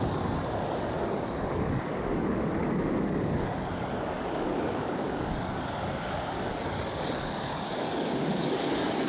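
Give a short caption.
Ocean surf washing onto a beach, with wind buffeting the microphone.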